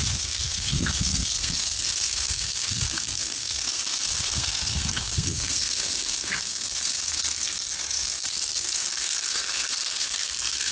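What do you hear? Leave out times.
Garden hose spray hissing and splashing steadily onto grass and ground.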